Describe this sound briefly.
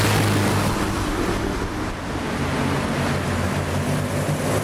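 Classic sports and racing car engines driving past one after another, each swelling as it nears and fading as it goes.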